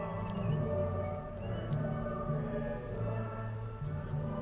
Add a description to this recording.
Small soundwalk recording, can hear bikes, people talking and a mobile masse being transmitted outsite with Mozarts requiem as soundtrack. Recorded in bagpack situation (AB stereo config) with a pair of 172 primo capsules into a SD mixpre6.